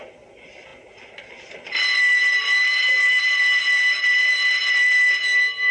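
Electric school bell ringing: it starts suddenly about one and a half seconds in, rings steadily for about four seconds, then fades away. It marks the end of class.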